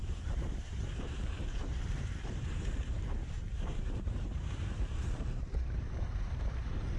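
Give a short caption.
Loud, steady wind buffeting on a helmet camera's microphone during a fast mountain-bike descent down a snow slope.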